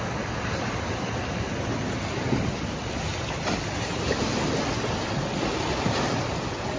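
Small sea waves breaking and washing among shoreline rocks, a steady surf that swells a little in the middle, with wind buffeting the microphone.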